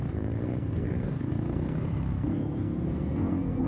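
Dirt bike engine running under way on a trail, its note rising and falling with the throttle, climbing in pitch about half a second in.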